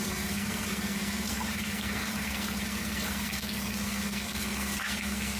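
Water trickling in a garden fish pond over a steady low hum, with a single light click a little over halfway through.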